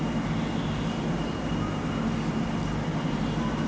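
A steady low machine hum in the room, even and unchanging.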